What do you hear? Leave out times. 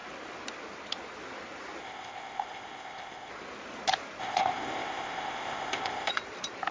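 Raw crabs being handled on a wooden chopping board: scattered light clicks and taps of shell against wood over a steady background hiss.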